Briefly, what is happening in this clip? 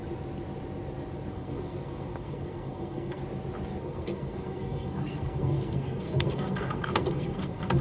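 Passenger train running at speed, heard from inside the coach.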